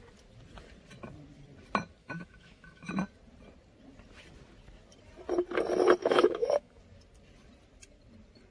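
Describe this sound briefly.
Light clinks and knocks of coffee gear being handled: a stainless thermos and its cup, and a pour-over dripper on a clear server.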